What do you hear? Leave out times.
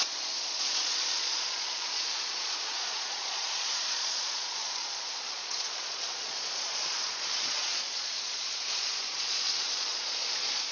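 Jet airliner engines on landing approach.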